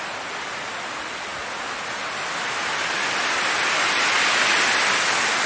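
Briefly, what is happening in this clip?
Wind blowing through a field of grass and flowers.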